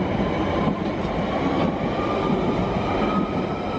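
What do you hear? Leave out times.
London Underground 1992 Stock train pulling out of the platform: wheels rumbling on the rails, with a whine that rises steadily in pitch as it picks up speed.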